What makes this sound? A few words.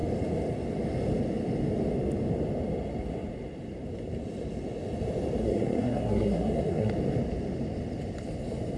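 ocean waves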